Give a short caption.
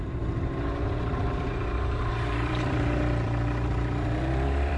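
Outboard motor on a small aluminium tinny running at trolling speed.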